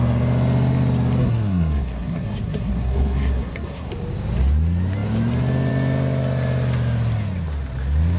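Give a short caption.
Off-road 4x4 engines revving hard in repeated bursts as they push through deep snow, the pitch rising and falling with each rev.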